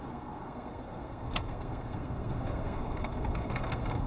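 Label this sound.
car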